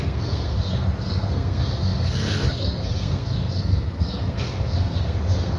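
Felt-tip marker flicked across a drawing sheet in quick short strokes: a string of small squeaks and scratches, a few each second, with one louder, longer stroke about two and a half seconds in.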